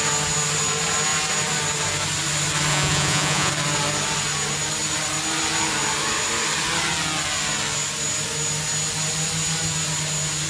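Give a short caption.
A 3D-printed quadcopter's four electric motors and propellers buzzing steadily as it hovers, a hum of several tones that shifts a little in pitch as it holds position.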